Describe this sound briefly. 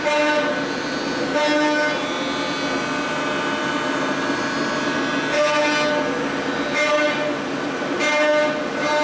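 CNC machining center's end mill cutting thick aluminum.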